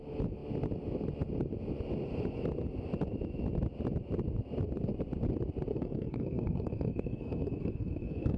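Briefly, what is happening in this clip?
Steady, loud wind rush buffeting the microphone while riding a BMW K1600 GTL touring motorcycle at road speed.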